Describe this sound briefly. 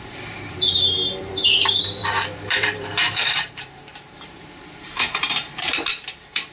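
Clicks and small metallic knocks from handling a 120 W halogen floodlight.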